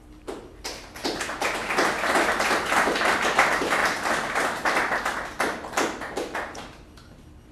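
A group of people clapping in applause. It starts about half a second in, builds, and dies away about six and a half seconds in.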